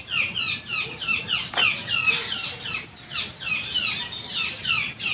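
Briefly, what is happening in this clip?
Birds chirping.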